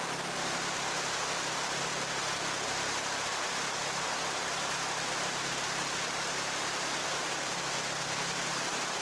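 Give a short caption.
Beechcraft Musketeer's four-cylinder piston engine running steadily with the cowling off and the propeller turning, just after starting. This is a test run to check the repaired vacuum pump drive coupling and the cleaned starter.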